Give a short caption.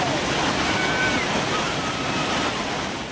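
Whitewater rapid roaring as a steady, even rush of falling water.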